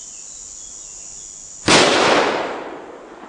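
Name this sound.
rifle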